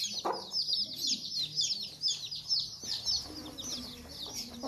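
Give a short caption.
A brood of chicks peeping continuously in a dense, high-pitched chorus, with a mother hen's low clucking coming and going underneath.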